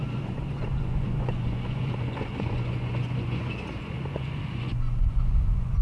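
Wind buffeting the microphone over a steady low hum. The buffeting grows into a loud low rumble near the end.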